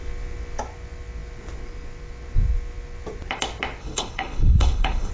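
Sharp clicks of the mode button on a NOCO Genius G7200 battery charger being pressed, stepping through the charge modes to reach repair mode. A single click comes about half a second in, then a quick run of half a dozen clicks from about three seconds in, with two low thumps as the charger is handled.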